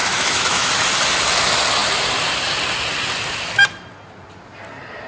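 A toy train running on its track, a steady whirring noise that stops abruptly with a sharp click about three and a half seconds in.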